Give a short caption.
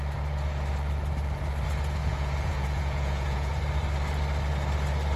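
International 885XL tractor's diesel engine running steadily as it pulls a small square baler through the hay.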